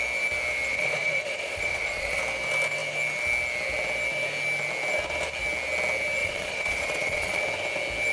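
Handheld electric mixer running steadily with a high whine, its beaters working through pancake batter.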